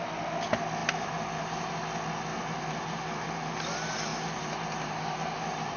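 Cordless drill with a 3/8-inch masonry bit boring into concrete, without hammer action, its motor running steadily under load, with two sharp ticks about half a second in. It cuts off abruptly near the end.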